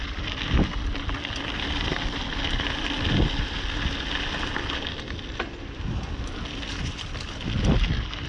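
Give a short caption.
Specialized Rockhopper mountain bike ridden along a dirt trail: tyres crunching over the ground with constant clicks and rattles from the bike.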